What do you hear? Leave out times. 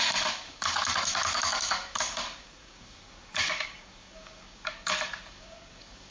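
Mechanical keyboard-style key switches on a SOAIY SH39 soundbar clicking as its buttons are pressed.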